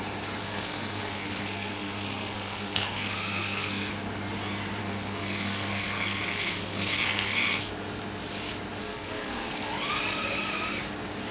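Tiny electric drive motor of a 1/87-scale RC truck whining in short bursts of a second or two, with a brief rise in pitch as several of the bursts begin, over a steady low hum.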